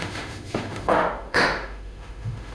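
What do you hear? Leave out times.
A pepper mill and tableware being set down on a breakfast table: a handful of separate knocks and clinks.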